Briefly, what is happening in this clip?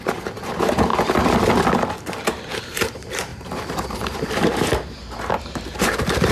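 Paper and plastic packaging being unwrapped and torn open by hand: a run of crinkling, rustling and tearing, broken by small sharp ticks.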